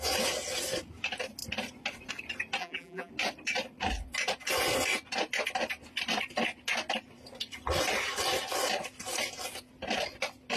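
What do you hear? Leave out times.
A person slurping noodles from a steel pot in several long noisy sucks, chewing between them. Chopsticks click against the metal pot throughout.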